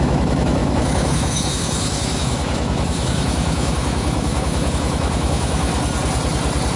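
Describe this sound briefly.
Homemade bandsaw mill running steadily while its blade cuts along a teak log, the cutting hiss swelling and fading as the log is fed through.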